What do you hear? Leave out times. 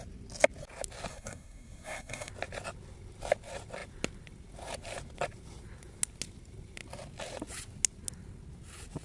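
Kitchen knife slicing tomatoes on a wooden cutting board.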